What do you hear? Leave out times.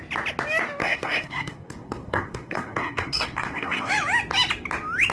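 Indian ringneck parakeet chattering and squawking in repeated bursts, with sharp clicks among the calls and short pauses between groups.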